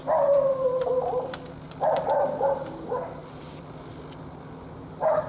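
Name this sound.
animal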